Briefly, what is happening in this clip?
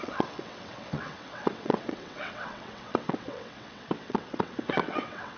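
Aerial fireworks shells bursting.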